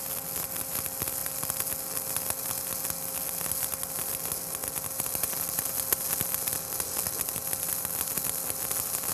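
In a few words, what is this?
welding arc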